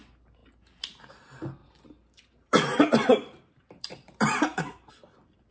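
A person coughing, with two main loud coughs about a second and a half apart and a few smaller ones before them, throat irritated by very spicy food.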